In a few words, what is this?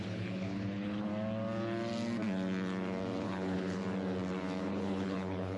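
motorcycle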